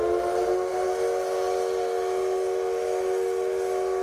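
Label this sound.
steam whistle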